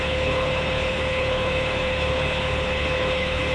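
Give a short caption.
Blade 400 electric RC helicopter's motor and rotors, heard from its onboard camera: a loud, steady whine on one unchanging pitch over a heavy rushing noise.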